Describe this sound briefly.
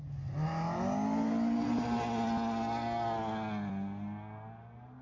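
Rally car engine revving hard as the car approaches and passes on a gravel stage.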